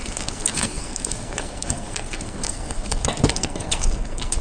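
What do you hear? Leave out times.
Close-up chewing and crunching of puffed rice (murmura) mixed with ghugni, eaten by hand, with many small crackles and clicks. Fingers rustle through the food.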